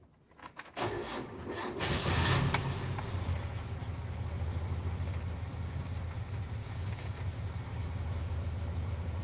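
Mazda B-Series pickup's engine cranking on the starter for about a second, catching about one and a half seconds in with a brief rev, then settling into a steady idle. It is a cold start, and the engine runs a little rough while cold.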